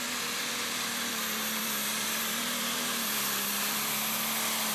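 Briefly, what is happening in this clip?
John Deere 4450 Pro Stock pulling tractor's turbocharged diesel at full throttle, pulling the sled down the track.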